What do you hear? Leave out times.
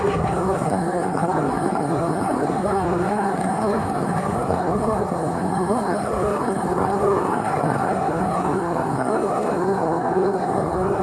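Propane burner of a small Micro Mini melting furnace firing steadily, a constant rushing noise, while it heats a crucible of silver to melting.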